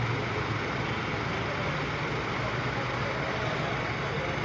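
Fire truck's engine running steadily at idle, a low unbroken hum with a constant hiss over it.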